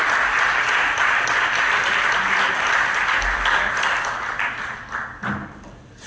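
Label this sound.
applause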